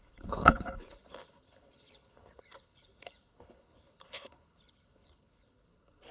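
Dry rustling and scraping of a palm leaf being handled and folded into a drinking cup, with small handling noises. A short, loud bump a little under half a second in is the loudest sound.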